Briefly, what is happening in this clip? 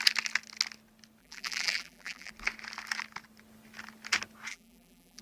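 Metallised foil packaging bag crinkling and crackling in irregular bursts as the reels of LED strip and the remote are handled on it. A faint steady hum runs underneath.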